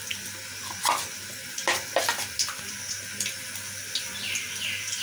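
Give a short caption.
Spoonfuls of thick besan pakora batter dropped into hot oil, frying with a faint sizzle, broken by several sharp clicks of a metal spoon tapping the steel bowl and the pan.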